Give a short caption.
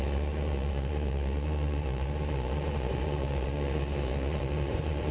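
Single-engine light aircraft's propeller engine droning steadily, heard from inside the cockpit: a loud, even low hum that holds constant.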